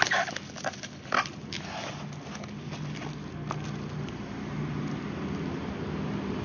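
Plastic parcel wrapping crinkling and tearing as it is pulled open, in sharp crackles for the first two seconds or so. Then a steady low hum that slowly grows louder.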